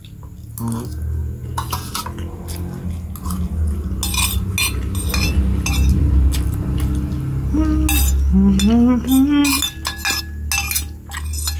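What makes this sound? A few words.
cutlery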